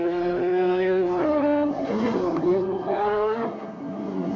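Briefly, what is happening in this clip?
BMW M1 rally car's straight-six engine howling at high revs, its pitch climbing through each gear and dropping sharply at the shifts, with quick dips and blips as it slows for bends.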